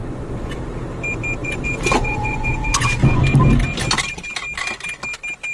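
Cabin noise of a Toyota Corolla Sport driving at speed. From about one and a half seconds in, a rapid high-pitched warning beep keeps repeating: the pre-collision system alerting to a pedestrian ahead. A loud low rumble comes about three and a half seconds in as the car brakes, and the road noise then falls away as it slows.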